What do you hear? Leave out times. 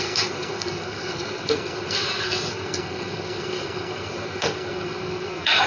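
Crisp fried gram-flour boondi being handled and stirred in a plastic tub, with a few sharp clicks and knocks against the container.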